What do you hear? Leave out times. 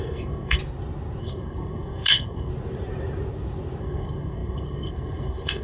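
KA-BAR Warthog tanto folding knife being opened and folded shut by hand: sharp metallic clicks as the blade swings out and locks and snaps closed. Four clear clicks.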